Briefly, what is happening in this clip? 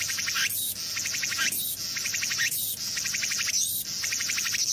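Cicada calling.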